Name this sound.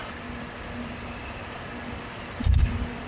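computer mouse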